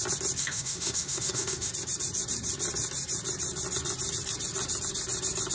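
Hand wet-sanding the rusty steel blade of an antique Robeson Shur-Edge carving knife with 320-grit sandpaper, in quick, even back-and-forth strokes, scrubbing off rust and grime.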